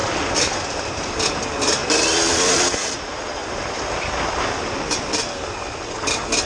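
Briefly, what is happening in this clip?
Suzuki RM125 two-stroke single-cylinder dirt bike engine revving hard under acceleration, its pitch climbing through each gear and falling at the shifts.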